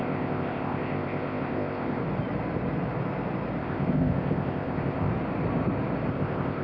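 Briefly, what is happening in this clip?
Large cruise ship under way at close range.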